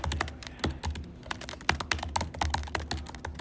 Sound effects > Human sounds and actions
Recording of person typing email on Apple MacBook Air in quiet university lounge. Recorded September 2, 2025.